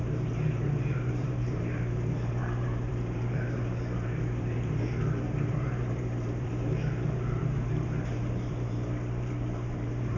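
Steady low electrical hum of a reef aquarium's running equipment, its circulation pumps among it, at an even level with no change.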